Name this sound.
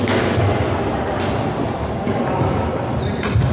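badminton racket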